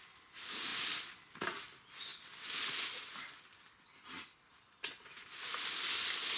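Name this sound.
branch scraping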